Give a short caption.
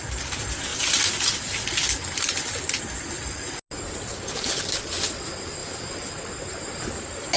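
Intermittent rustling and scraping in short bursts.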